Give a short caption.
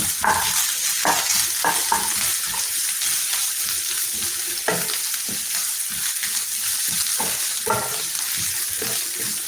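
Wooden spatula stirring and scraping chopped vegetables and moringa leaves around a non-stick kadai, in irregular strokes, over a steady light sizzle of frying.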